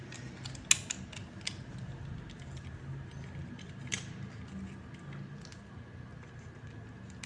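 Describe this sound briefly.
A snap-off utility knife scratching and picking at the plastic shrink-wrap seal of a boxed book set, with scattered small clicks and crinkles of plastic as the box is turned in the hands.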